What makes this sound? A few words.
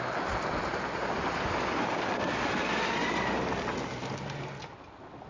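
SUV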